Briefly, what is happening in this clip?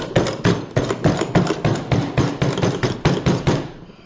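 Runs of quick mallet blows on a Kawasaki 340 snowmobile engine's crankcase, knocking the case halves apart.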